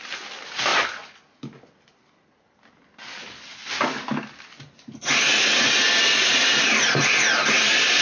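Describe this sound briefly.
Knocks and clatter of small containers and bottles being handled and set down.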